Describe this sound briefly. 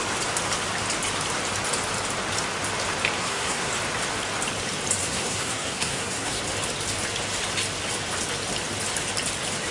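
Steady rain: an even hiss with scattered sharp ticks of drops.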